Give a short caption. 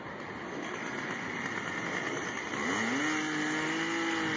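A two-stroke chainsaw cutting into the trunk of a large willow during felling.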